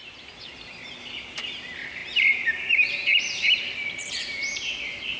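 Several birds chirping and calling in quick, overlapping short notes, fading in from silence and growing louder about two seconds in.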